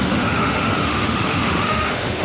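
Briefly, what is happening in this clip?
Wind buffeting the microphone over the steady noise of road traffic.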